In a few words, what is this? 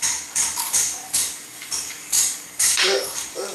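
spoon scraping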